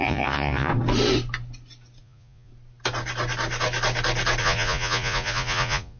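Sanding stick rubbed quickly back and forth on a small plastic model-kit part, from about three seconds in, for about three seconds. It is smoothing off the nub left where the rudder was snipped from its sprue.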